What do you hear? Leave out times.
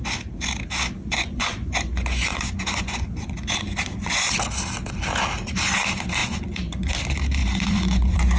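Sheet of paper rustling as it is handled.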